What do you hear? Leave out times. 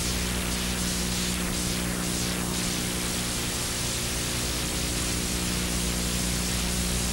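Steady hiss with a low electrical hum made of several steady tones: the empty audio line of a broadcast recording, with no voice on it.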